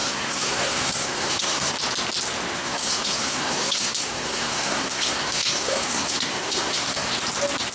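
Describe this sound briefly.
Steady rain falling on a swimming pool and wet patio tiles, with many close individual drops ticking sharply. A faint steady hum sits underneath.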